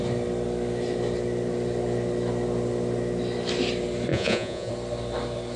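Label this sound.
hum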